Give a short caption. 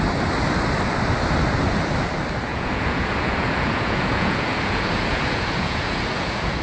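Rough sea surf breaking and washing up the beach in a continuous rush of foaming water, swelling as bigger waves come in, with wind buffeting the phone's microphone.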